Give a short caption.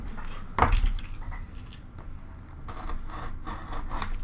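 Hands handling trading cards and small cardboard card boxes: scattered soft scrapes, rubs and light knocks.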